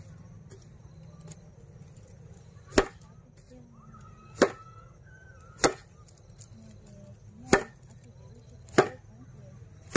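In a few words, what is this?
grass bundle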